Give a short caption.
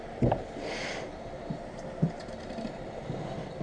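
Knocks and thuds from a large roll of transfer tape and PVC pipe parts being handled and set down on a wooden tabletop.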